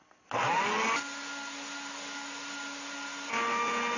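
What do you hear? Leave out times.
Electric paper shredder: a few faint clicks of paper handling.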